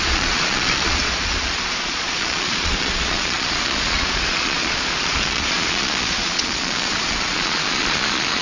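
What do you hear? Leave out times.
Steady rushing of wind and lake waves on the shore.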